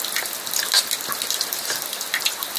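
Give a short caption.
Food frying in a pan with a steady sizzle, while a spoon stirs it, clinking and scraping against the pan in irregular strokes.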